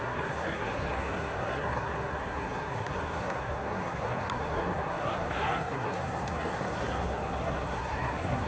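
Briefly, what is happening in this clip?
Radio-controlled model autogyro flying overhead, its small engine and spinning rotor a steady distant drone.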